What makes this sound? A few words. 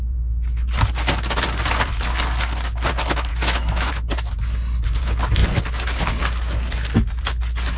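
plastic bag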